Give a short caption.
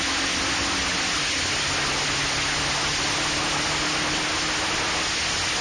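Wind rushing over an action camera's microphone on a Locost racing car at speed, with the car's engine running steadily underneath; the engine note shifts briefly a few times.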